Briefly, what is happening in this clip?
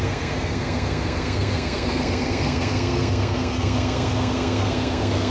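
Large express cruiser running at speed past the shore, a steady low engine drone over the rush of its wake. It is loudest as the boat passes, with wind on the microphone.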